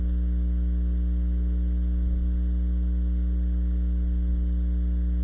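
Steady electrical mains hum, a low drone with a ladder of overtones above it, unchanging throughout.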